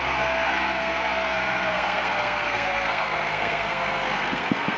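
Massey Ferguson 265 tractor's three-cylinder diesel engine running hard as it strains to pull a heavily overloaded trolley, its pitch slowly sinking as it lugs under the load. Near the end a rapid knocking pulse sets in.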